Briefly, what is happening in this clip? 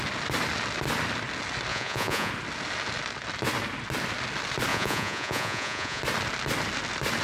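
Aerial fireworks exploding.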